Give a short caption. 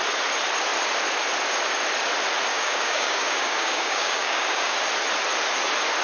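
Shallow stream water running steadily over pebbles and leaves, an even hiss with a brighter high-pitched edge and no distinct splashes.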